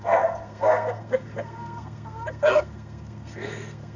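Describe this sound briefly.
Brahma chickens clucking: a string of short separate clucks and calls.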